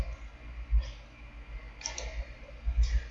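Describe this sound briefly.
Computer mouse clicks and keyboard key taps, irregular and close to the microphone, with dull low knocks alongside many of them.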